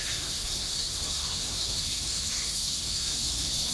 莒光公園, Zhongli Dist., Taoyuan City - Streams and cicadas
Streams and cicadas sound, in the park, Traffic sound
Zhongli District, Taoyuan City, Taiwan